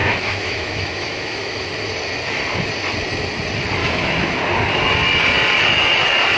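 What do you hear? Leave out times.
Bench polishing motor running with its buffing wheel rubbing against an aluminium motorbike hub brake plate, a steady hissing grind.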